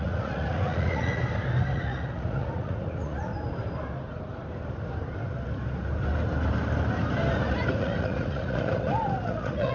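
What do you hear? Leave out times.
Vekoma junior roller coaster train running along its steel track with a steady rumble.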